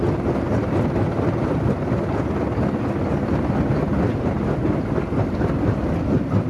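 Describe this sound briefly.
Jaw stone crusher running, with a steady, dense clatter and crunching of rock being broken between its jaws.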